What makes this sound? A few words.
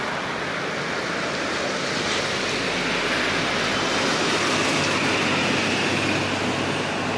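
traffic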